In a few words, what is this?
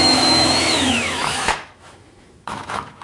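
drill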